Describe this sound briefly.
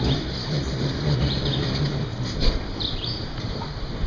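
Songbirds chirping with short calls against a steady low outdoor rumble, while a hummingbird's wings whir as it flies in and hovers at a feeder.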